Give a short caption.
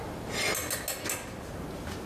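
Scattered metal clinks and clanks as a brake rotor and its adapters are fitted and tightened on an Accu-Turn brake lathe arbor.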